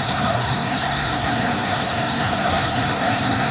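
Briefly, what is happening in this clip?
KingTech K-310 model jet turbine running steadily on the ground: a continuous high whine over an even rushing noise, its pitch dipping very slightly and recovering.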